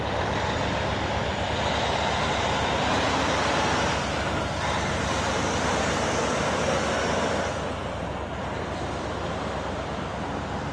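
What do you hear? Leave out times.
Road traffic crossing the tracks.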